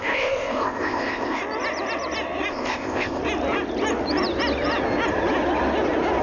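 Common guillemot colony calling: many calls overlapping into a continuous din, with thinner high calls mixed in over a low steady rumble.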